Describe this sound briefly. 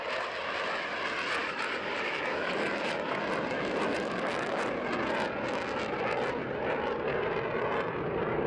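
USAF F-15 Eagle fighter's twin Pratt & Whitney F100 turbofan jet engines, loud and continuous, as the jet flies low past the airfield and turns overhead.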